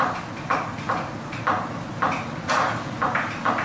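Sharp metallic clicks, about two a second and unevenly spaced, from hand work at the lock of a five-point security front door.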